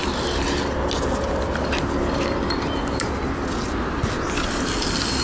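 A few light clicks from handling a spinning reel on a fishing rod, over a steady low outdoor background.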